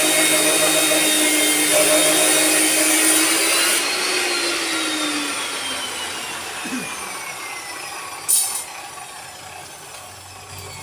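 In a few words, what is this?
power saw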